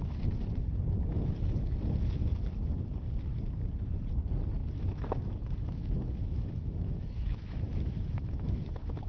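Wind buffeting the handlebar-mounted microphone and the rumble of mountain bike tyres rolling over a dirt trail strewn with dry leaves. Scattered sharp clicks and rattles from the bike, the clearest about four and a half seconds in.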